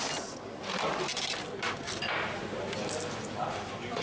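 Canteen clatter: a handful of sharp clinks and knocks of plates, trays and cutlery, spaced about a second apart over a low background.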